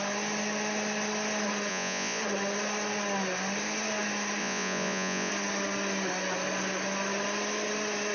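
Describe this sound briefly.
Countertop jug blender running continuously, blending banana, kiwi, milk and ice cream into a smoothie. It is a steady motor whine whose pitch dips briefly a few times.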